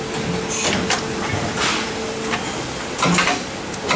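Injection molding machine opening a three-way stopcock mold: a steady hum that stops a little past halfway, with several short hisses and knocks as the platen and mold halves move apart.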